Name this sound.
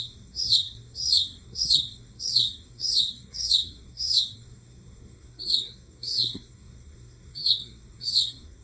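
chick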